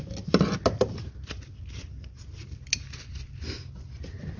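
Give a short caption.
Scattered metallic clicks, clinks and knocks of hand tools and parts being handled while fitting a heater hose connector in an engine bay.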